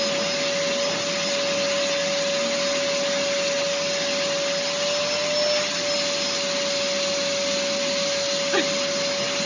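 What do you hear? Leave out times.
Vacuum cleaner running steadily as its hose is drawn over a cat's fur: an even rushing noise with a steady whining tone that wavers slightly now and then.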